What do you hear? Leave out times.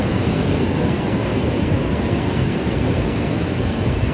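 Ocean surf breaking on a sandy beach, a steady wash of noise that swells now and then as waves come in.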